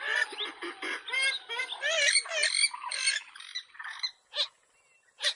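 Purple gallinule (Porphyrio martinicus) calling. A fast run of repeated cackling notes, about three a second, breaks into looser, more varied calls. Two short sharp notes follow before it stops.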